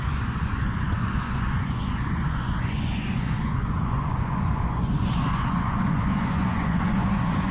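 Steady low hum and rumble from a parked suburban electric train, growing slightly louder over the last few seconds.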